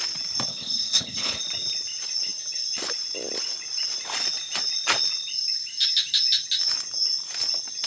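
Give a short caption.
Night insect chorus of crickets, a steady shrill drone at two high pitches.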